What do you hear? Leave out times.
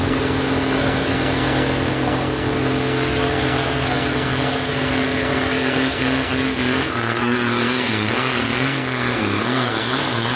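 John Deere 4255's turbocharged six-cylinder diesel at full throttle pulling a tractor-pull sled.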